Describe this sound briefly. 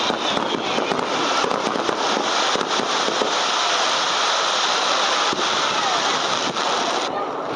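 Aerial fireworks bursting overhead.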